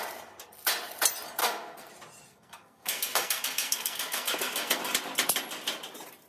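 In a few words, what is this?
hammer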